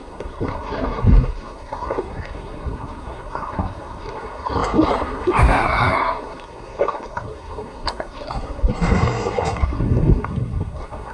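Water sloshing and lapping in uneven bursts, the loudest about five and a half seconds in.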